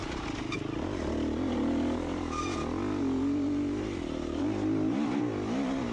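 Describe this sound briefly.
KTM EXC 250F single-cylinder four-stroke enduro engine under way, its revs rising and falling repeatedly as the rider works the throttle along a dirt trail.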